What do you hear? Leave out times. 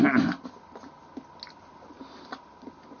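Close-up chewing and wet mouth sounds of a person eating fried chicken with his fingers, with small scattered clicks.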